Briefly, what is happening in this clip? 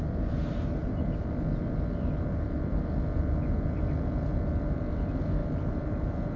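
A steady mechanical drone over a low rumble, even and unchanging throughout.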